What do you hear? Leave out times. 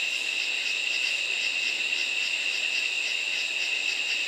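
Night chorus of katydids: a dense, high-pitched trilling that holds steady without a break, a strong even tone underneath with a faster pulsing layer above it.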